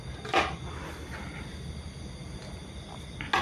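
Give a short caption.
Handling noise from a TV circuit board being moved and turned over on a workbench.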